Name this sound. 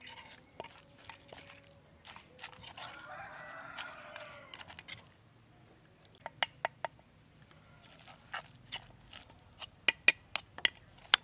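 spoon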